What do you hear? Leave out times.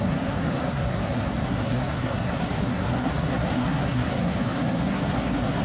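Case IH 2388 combine harvesting corn at close range: its diesel engine and threshing machinery run with a loud, steady, full-range rush, growing slightly louder as it draws near.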